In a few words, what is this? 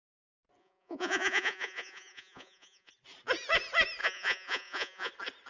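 laughter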